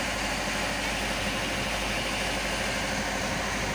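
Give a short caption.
Motorized outrigger boat (bangka) under way: the steady drone of its engine over the rush and splash of water along the hull and outrigger floats.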